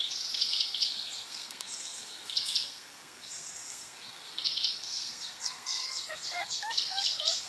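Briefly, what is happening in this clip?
Animal calls: high-pitched chirps in short repeated bursts.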